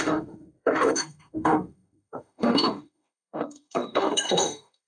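A run of about eight separate metal clinks and knocks, a few with a short high ring: bolts and hand tools being handled on a pickup truck bed.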